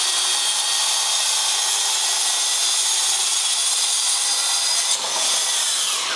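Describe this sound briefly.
Festool plunge-cut track saw cutting along its guide rail through a solid oak board.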